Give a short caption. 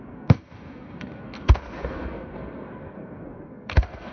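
Aerial firework shells bursting.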